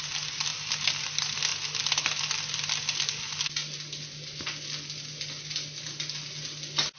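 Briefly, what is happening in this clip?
Rice, lamb and vegetables sizzling and crackling in a hot wok as they are stir-fried with a wooden spoon, with a steady dense frying noise full of small pops.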